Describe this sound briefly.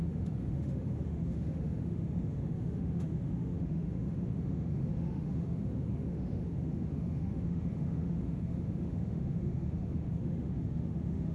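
Steady loud low rumble of an airliner cabin in flight: engine and airflow noise heard from a passenger seat.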